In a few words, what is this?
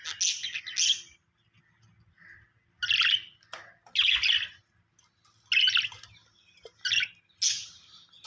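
budgerigar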